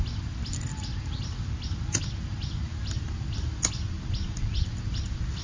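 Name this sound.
bird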